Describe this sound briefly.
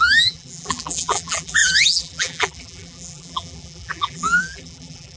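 Baby macaque giving short, high, rising squeals in several clusters.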